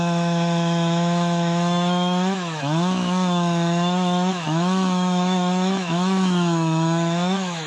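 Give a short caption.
Two-stroke chainsaw cutting into a pine trunk at full throttle.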